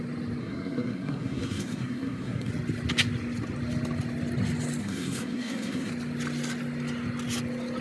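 A steady low machine hum, like a motor running in the background, with a few faint clicks and a brief rustle about three quarters of the way through.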